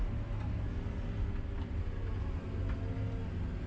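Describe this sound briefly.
Feller buncher's diesel engine and machinery running steadily under load, heard from inside the cab as a loud, even drone.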